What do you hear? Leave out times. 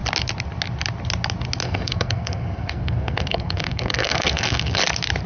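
Clear plastic bag crinkling and crackling as a squishy foam bread bun is squeezed inside it. There are many small sharp crackles.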